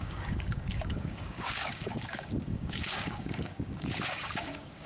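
Water scooped with a metal bowl and flung out over a shallow muddy canal, splashing three times about a second and a quarter apart, with small rustles and clicks in between.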